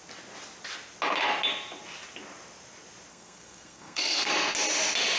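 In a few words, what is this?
impact wrench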